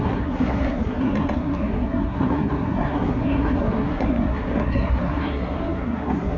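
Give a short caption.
Keisei 3000-series electric train running at speed, heard from inside the driver's cab: a steady rumble of wheels on rail.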